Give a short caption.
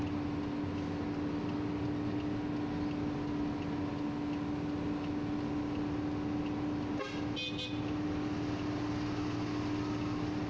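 Truck's diesel engine droning steadily from inside the cab, pulling uphill in low gear.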